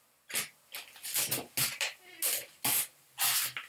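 Irregular rustling and knocking of packaged items being handled and shifted about, a string of short bursts.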